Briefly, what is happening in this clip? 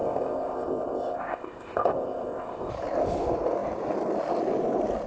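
Skateboard wheels rolling steadily over concrete and asphalt, broken again and again by the sharp snaps of ollies and the clacks of the board landing.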